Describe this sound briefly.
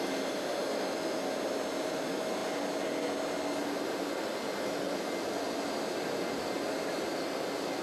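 Hydraulic pump of a radio-controlled Liebherr 924 wheeled excavator model, a steady whirring hum that comes and goes as the log grapple arm is worked, over a constant background hall din.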